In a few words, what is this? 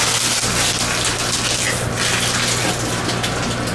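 plastic bag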